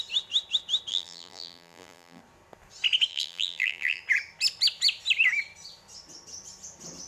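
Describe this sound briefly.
Male green leafbird (cucak ijo) singing: phrases of rapid, repeated notes, each phrase stepping down in pitch, with short pauses between them.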